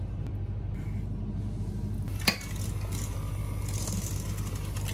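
An electric hand mixer runs in a steel bowl of cookie dough through the second half, after a sharp click about halfway. A steady low hum underlies the whole stretch.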